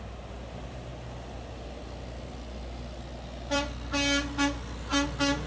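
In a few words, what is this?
truck horn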